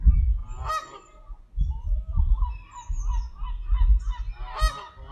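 Canada geese calling: two loud honks, about a second in and near the end, with a run of short, softer honks between them. Low rumbling bursts run underneath.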